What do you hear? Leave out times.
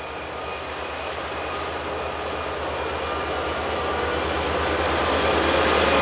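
Diesel locomotive hauling tank wagons approaches and goes by.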